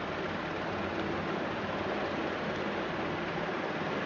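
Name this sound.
background noise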